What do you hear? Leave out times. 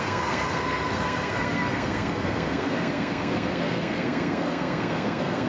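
Loaded double-stack container well cars of a BNSF intermodal train rolling steadily past: a continuous rumble and clatter of steel wheels on the rails.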